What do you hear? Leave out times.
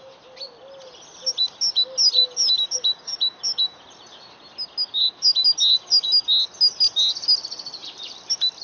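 Songbirds singing.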